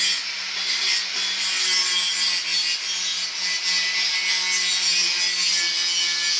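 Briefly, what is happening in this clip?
Hand-held electric angle grinder switched on and run against a metal hoe blade, its disc shrieking on the steel over a steady motor hum.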